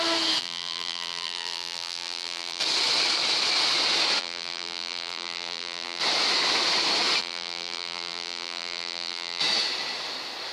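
Passenger train of stainless-steel coaches passing close at speed: a loud steady rush of wheels on rail with a high hiss. The tail of a train horn fades out in the first half second, and the train noise cuts off sharply about ten seconds in.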